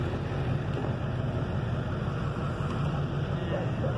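A vehicle engine idling steadily with a low hum, under faint background voices.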